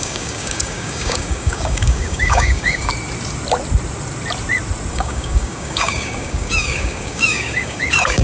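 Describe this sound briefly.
Emu chicks peeping in short high whistles while they splash in shallow water.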